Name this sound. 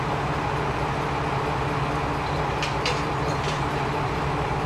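diesel railcar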